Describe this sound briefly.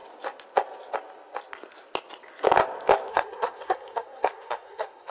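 Close-miked bites and crunching of a wet slate bar: a run of sharp, irregular crunches.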